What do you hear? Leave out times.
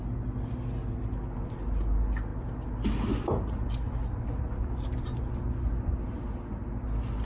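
Kitchen knife paring the rind off a melon on a plastic cutting board: faint scraping and slicing.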